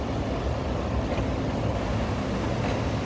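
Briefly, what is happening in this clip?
Freight train hauled by an EF65 electric locomotive moving off slowly: a steady low rumble of the train rolling, with a faint even hum.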